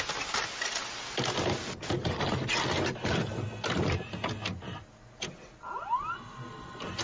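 VCR tape mechanism loading and starting a cassette: a run of mechanical clicks and clunks over a hiss, with a short rising motor whine a little after five and a half seconds in.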